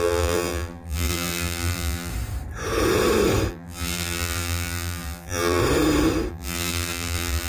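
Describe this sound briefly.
A man doing Wim Hof power breathing: deep, rushing inhales and forceful exhales through pursed lips, about a dozen full breaths.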